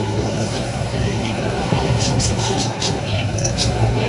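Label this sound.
lovebird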